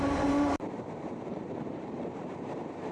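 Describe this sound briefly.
ER2T electric multiple unit running along the track: a steady rumble with scattered faint clicks of wheels over rail joints.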